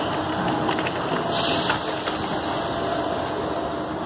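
Steady noisy bustle of passengers boarding a train, with suitcase wheels rolling over the floor and a few clicks about halfway through as the luggage crosses the door threshold.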